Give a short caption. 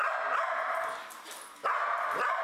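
Border collie barking nonstop.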